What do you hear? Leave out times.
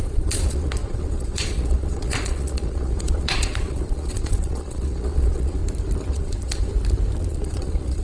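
Campfire burning: irregular sharp crackles and pops, sometimes several close together, over a steady low rumble.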